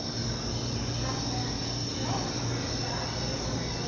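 Crickets chirring steadily in one continuous high-pitched trill, over a low steady room hum.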